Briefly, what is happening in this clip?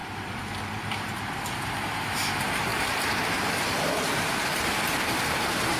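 Engine hum and tyre noise of a Mercedes-Benz van trailing a bunch of racing cyclists, growing steadily louder as it approaches.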